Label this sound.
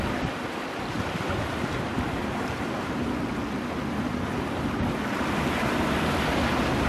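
ocean waves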